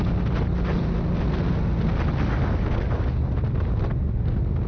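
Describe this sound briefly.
Heavy wind noise on a helmet-mounted action camera's microphone at riding speed, over the steady low drone of an Aprilia Dorsoduro 750's V-twin engine with Akrapovic exhaust.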